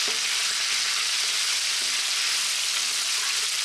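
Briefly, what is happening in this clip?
Chicken pieces, potatoes and onion sizzling steadily in a nonstick frying pan, with a wooden spatula scraping and knocking against the pan a few times as they are stirred.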